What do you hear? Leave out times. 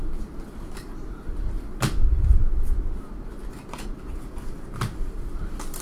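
Trading cards being handled and flipped through by hand.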